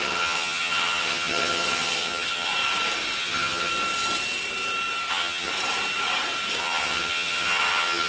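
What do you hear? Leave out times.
Easine by ILIFE M50 cordless handheld vacuum cleaner switched on.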